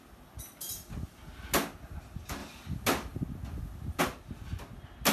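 Plastic snaps from the front panel of a Mitsubishi Electric split air conditioner's indoor unit being pressed into its clips: four sharp clicks about a second apart, with a couple of fainter ones between.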